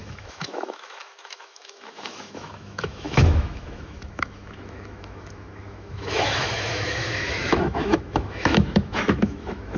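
Boot trim and fittings of a 2024 Honda Civic hatchback being handled. There is one hard knock about three and a half seconds in, then a rustling, scraping slide and a string of small clicks and taps.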